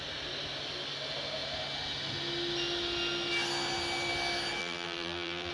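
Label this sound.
table saw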